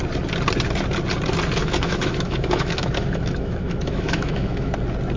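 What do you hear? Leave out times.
Plastic snack wrappers crinkling and rustling as packets of powdered donuts are pushed into a leather backpack, with many small crackles throughout. Under it runs the steady low rumble of a car idling.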